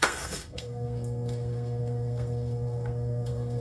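A sharp sniff at the start, then a steady, unwavering low hum for about three seconds that cuts off abruptly near the end.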